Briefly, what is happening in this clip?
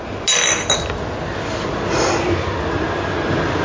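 Stainless steel puttu steamer being opened: light metal clinks as the lid comes off.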